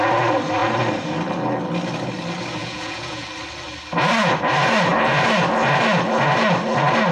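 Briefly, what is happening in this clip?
Hand-built sound-art machine: a wooden pendulum arm on a small motor unit, pushed by hand and left to swing, gives a whirring, warbling sound whose pitch rises and falls with each swing and fades as the swing slows.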